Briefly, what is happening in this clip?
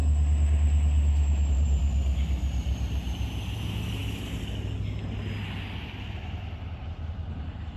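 Diesel road-switcher locomotive's engine running with a deep, loud drone as it passes close by.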